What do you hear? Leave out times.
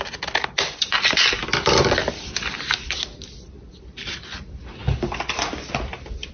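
Heat-transfer vinyl sheet being worked by hand: irregular spells of crinkling, scratching and tearing with sharp clicks, separated by short quiet gaps.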